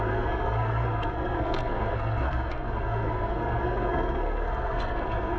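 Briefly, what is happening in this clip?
A motor vehicle's engine running steadily, with a heavy low rumble.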